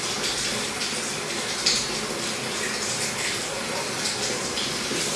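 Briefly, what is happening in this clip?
Bathroom sink tap running into the basin, with water splashing throughout.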